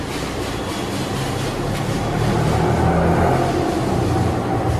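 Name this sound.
rumble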